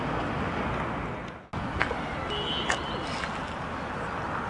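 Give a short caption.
Steady outdoor background noise.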